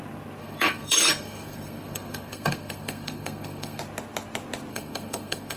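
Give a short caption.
Flour being sifted: a metal spoon scrapes and clicks against the mesh of a plastic-rimmed sieve.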